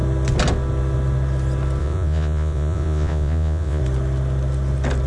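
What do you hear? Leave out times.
Kubota KX057-5 mini excavator's diesel engine running steadily, a low drone with a hum of higher tones over it, broken by a few sharp knocks.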